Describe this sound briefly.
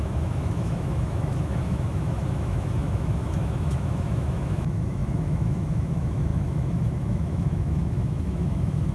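Steady low rumble of in-flight cabin noise aboard a Boeing 747-400: engine and airflow noise heard from inside the economy cabin. A couple of faint clicks sound over it.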